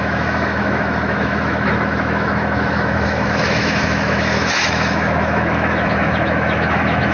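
Tractor engine running steadily at an even speed, with one sharp click about four and a half seconds in.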